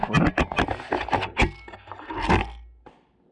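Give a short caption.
Smog-system parts being pulled off a Honda XR650L.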